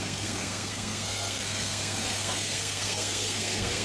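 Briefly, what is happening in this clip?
Pressure washer spraying water onto a car: a steady hiss of the water jet, with a constant low hum underneath.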